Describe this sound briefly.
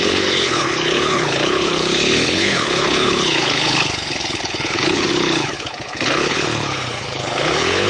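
Honda XR100's small four-stroke single-cylinder engine revved up and down over and over.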